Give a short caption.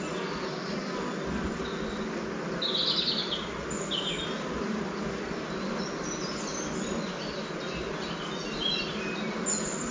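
Steady hum of a honeybee colony in an opened hive.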